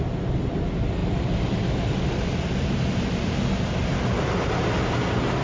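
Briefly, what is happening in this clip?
Automatic tunnel car wash heard from inside the car: a steady low hum with cloth wash strips sweeping over the windshield and water spraying on the glass.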